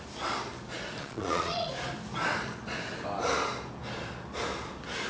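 A man breathing hard under exertion, with a sharp gasp or grunt about once half a second in time with his dumbbell squat reps.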